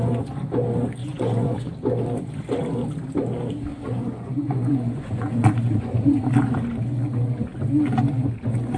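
Top-load washing machine agitating a load of wet towels: a steady motor hum under rhythmic water sloshing, about two strokes a second at first, with the rhythm changing about three and a half seconds in.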